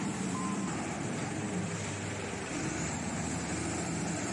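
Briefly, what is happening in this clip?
SANY SYL956H5 wheel loader's diesel engine running and revving as the loader works.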